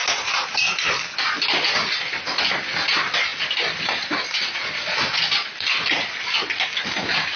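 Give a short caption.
Large hailstones pelting the street and parked cars in a heavy storm: a loud, dense, irregular clatter of many small impacts that does not let up.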